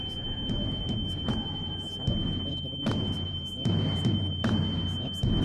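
A steady, high-pitched pure tone rings on unbroken. Deep thuds enter about a second in, keep an even beat of a little more than one a second, and grow louder toward the end.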